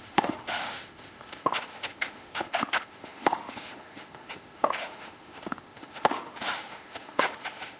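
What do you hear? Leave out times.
Tennis rally.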